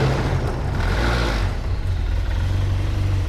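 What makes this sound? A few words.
snowmobile engine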